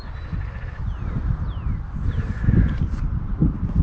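Wind buffeting the microphone with a low rumble, while a bird gives three short falling whistled calls, about one, two and two and a half seconds in.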